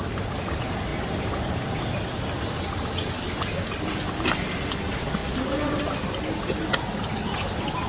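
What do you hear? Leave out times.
Steady trickling, water-like background noise with scattered faint clicks and ticks.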